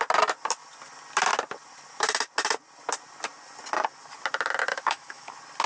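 Plywood panels scraping and chattering as they are pushed into dado grooves, in several short bursts, with a few single sharp knocks of a mallet tapping them into place.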